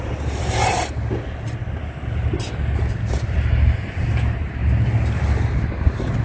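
Wind buffeting the phone's microphone, a steady uneven low rumble, with a short loud hiss about half a second in and a few light clicks after it.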